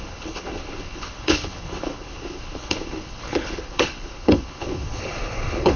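Hard plastic clicking and tapping as a molded plastic roof rack's pegs are pressed into the holes of a hard plastic RC truck body by hand: about five sharp, irregular clicks over faint handling rustle.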